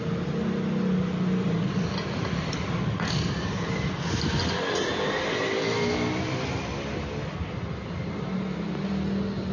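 An old diesel engine running steadily, with a sharp click about three seconds in.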